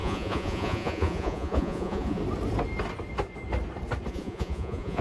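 Hiroshima Electric Railway 5100-series Green Mover Max low-floor tram passing close, its wheels and running gear rumbling. A run of sharp clacks sounds as the wheels cross the rail crossings of the track junction.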